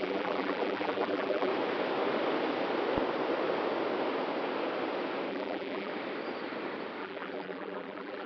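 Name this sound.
wind noise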